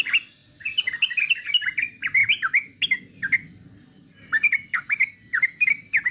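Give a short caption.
Yellow-vented bulbul (trucukan) singing.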